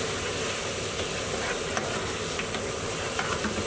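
Garlic-ginger and tomato paste frying in oil in a metal pan: a steady, gentle sizzle with a spoon stirring and scraping through it. The cook judges the paste not yet quite as hot as it should be.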